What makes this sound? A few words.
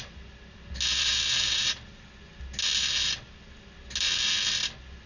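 ratchet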